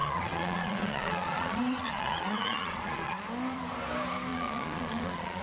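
Small rally hatchback's engine revving up and falling back several times as it is thrown around a tight cone course, with its tyres skidding on the tarmac.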